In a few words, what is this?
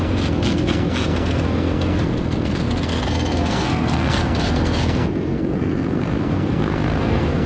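ATV engine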